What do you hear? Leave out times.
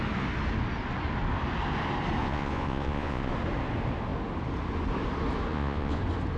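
Road traffic on a busy city street: cars passing one after another.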